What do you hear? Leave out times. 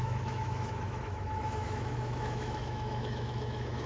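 Freight train of hopper cars rolling across a steel truss bridge, a steady rumble of wheels on rail.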